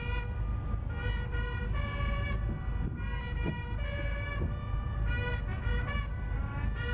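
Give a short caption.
Bugles sounding the call for the lowering of the naval ensign at sunset, a string of held brassy notes with several pitches overlapping, as from more than one ship sounding together. A steady low rumble runs underneath.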